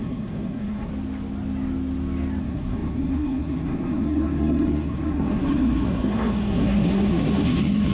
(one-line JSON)
{"title": "Yannian Hutong, Shi Cha Hai, Xicheng Qu, Beijing Shi, China - Mid afternoon in Yannian hutong", "date": "2019-10-01 15:20:00", "description": "Recorded with a Zoom H4N while sitting in Yannian hutong, on the national day of 2019, while most of the center of Beijing was locked down.", "latitude": "39.94", "longitude": "116.38", "altitude": "56", "timezone": "Asia/Shanghai"}